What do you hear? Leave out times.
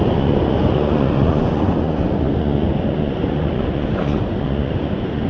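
Ocean surf breaking and washing up the beach in shallow water, a steady rushing that swells and eases slowly, with wind buffeting the microphone.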